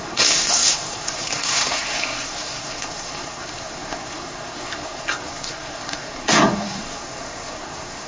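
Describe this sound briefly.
Light handling clicks and a hot drink poured from a metal kettle into a metal camp cup.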